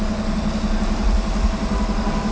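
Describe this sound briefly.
Street traffic with a motor vehicle's engine running close by, a steady low hum and rumble.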